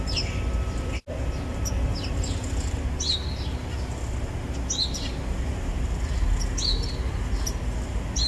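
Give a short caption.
Zebra finches calling.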